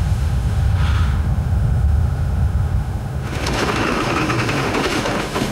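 Low steady hum with two faint steady tones. A little over halfway through it gives way suddenly to a dense, rapid mechanical clatter that runs on.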